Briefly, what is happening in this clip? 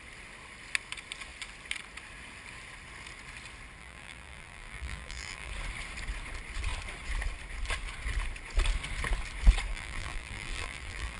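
Water rushing and splashing along the hull of a V10 Sport surfski as it is paddled through choppy sea, a steady hiss with a few sharp splashes.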